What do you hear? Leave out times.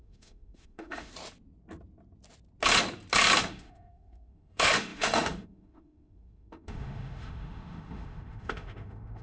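Power impact wrench on the torque converter's bolt of a 224cc Predator engine, fired in about nine short bursts.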